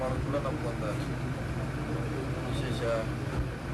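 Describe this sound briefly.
A man speaking over a steady low hum.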